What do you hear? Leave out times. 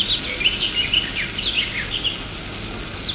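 Songbirds chirping and singing in quick descending trills.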